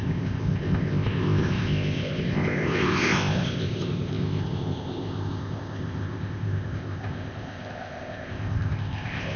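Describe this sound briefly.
A motor vehicle passing by.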